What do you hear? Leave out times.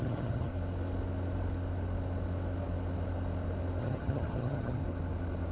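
Off-road vehicle's engine running steadily at speed on a gravel road, with the drone of the ride throughout.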